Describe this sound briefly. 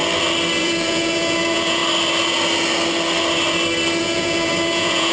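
Haas CNC mill counterboring aluminium with a 25 mm end mill: a steady spindle and cutting tone over the hiss of flood coolant spraying on the part.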